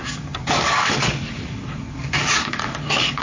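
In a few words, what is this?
paper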